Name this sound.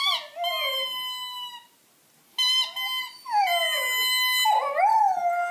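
dog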